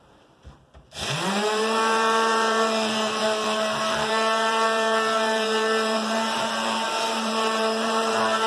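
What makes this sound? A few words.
sander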